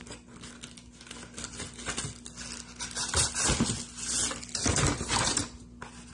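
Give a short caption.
Cardboard packaging being handled.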